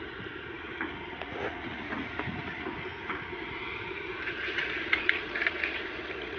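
Tata Hitachi 210 hydraulic excavator's diesel engine running steadily as the boom and bucket work. In the second half there is a run of sharp clanks and cracks.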